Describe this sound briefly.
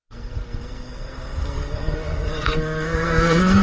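125cc two-stroke enduro dirt bike coming up to and past the camera under throttle.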